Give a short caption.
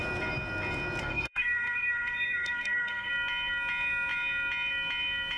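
Grade-crossing warning bells ringing continuously at an active railroad crossing, several bells overlapping in a fast, steady ring.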